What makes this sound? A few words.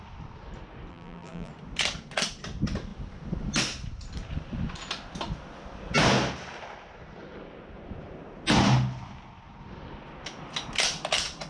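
rifle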